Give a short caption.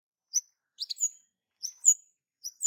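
A kemade songbird calling a quick string of sharp, high 'cit' chirps, with short runs of twittering between them.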